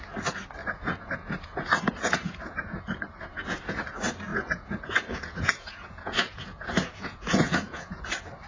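Close-miked mukbang eating sounds: a man biting meat off goat ribs and chewing with his mouth open, giving irregular wet smacks and clicks several times a second.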